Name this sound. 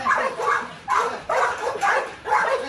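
dog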